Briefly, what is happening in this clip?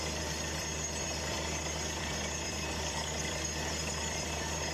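Truck-mounted water-well drilling rig running steadily, a constant engine drone under the hiss and splash of water being blown up out of the borehole around the drill pipe.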